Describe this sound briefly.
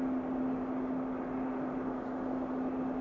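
Rolls-Royce Trent XWB turbofan engines of an Airbus A350-900 running steadily: a constant jet rush with a steady hum underneath.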